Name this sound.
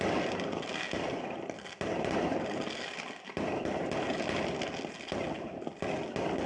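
fireworks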